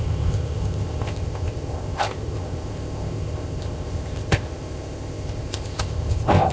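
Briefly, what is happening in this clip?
Hands working on the plastic parts of a Canon inkjet printer as it is put back together: scattered clicks, taps and rattles over a steady low rumble.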